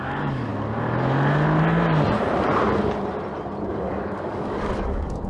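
Porsche Panamera accelerating past close by, its engine note rising and then dropping away suddenly about two seconds in, with tyre and wind rush that peaks as it passes and then fades as it pulls away.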